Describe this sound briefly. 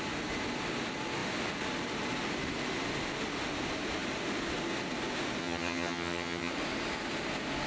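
WashTec SoftCare 2 Pro rollover car wash drying: the gantry's blowers run as a steady, loud rush of air while the gantry travels along the car.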